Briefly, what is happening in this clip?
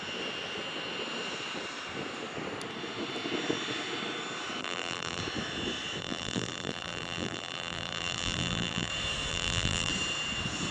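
Twin jet engines of a Gulfstream business jet running at low taxi power: a steady whine with several high held tones over a rushing noise.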